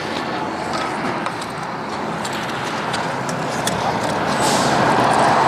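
Road vehicle noise that swells steadily louder as a vehicle approaches, with a few faint clicks from strap buckles being handled.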